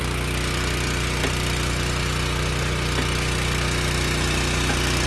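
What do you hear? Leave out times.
Small petrol engine on a booster pump cart running steadily at working speed, driving the pump that feeds a hose-reel irrigator.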